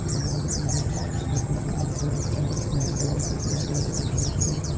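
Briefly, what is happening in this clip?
Outdoor ambience.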